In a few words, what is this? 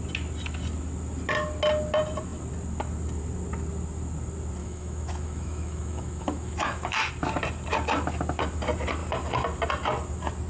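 recoil starter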